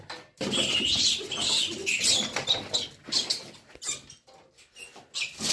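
A rat squealing in a series of high-pitched cries as a puppy bites and shakes it. The cries come in a run starting about half a second in, then give way to quieter scuffling and clicks of paws on concrete.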